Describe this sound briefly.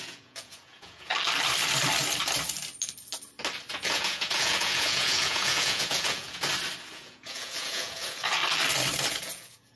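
Quarters clattering inside a coin pusher arcade machine.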